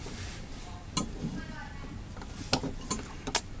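A few light metallic clicks and a short faint scrape as a small tool works the top off a brass mortise lock cylinder, with most of the clicks near the end.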